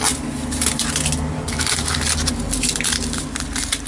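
Rustling, crinkling and light clicking of packaging being handled: small pH buffer-powder sachets and a clear plastic case with paper inserts. The clicks come irregularly, the sharpest about two seconds in.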